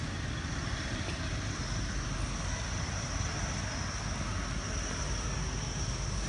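Steady outdoor background noise: a low rumble with a thin, steady high-pitched hiss above it, and no distinct events.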